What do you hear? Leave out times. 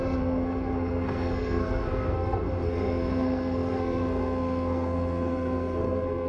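Cat 390F excavator's diesel engine running hard under load, with a steady whine from its hydraulic pumps.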